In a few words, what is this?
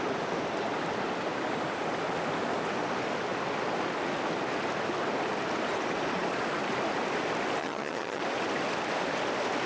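river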